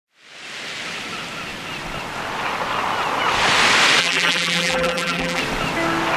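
Sea waves washing against the shore, with gulls calling over them; the sound fades in from silence, and a wave swells up loudest about four seconds in.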